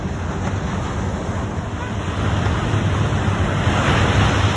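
Ocean surf washing onto the beach, with wind buffeting the microphone; the rush swells louder about three seconds in.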